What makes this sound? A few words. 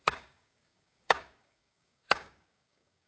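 post pounding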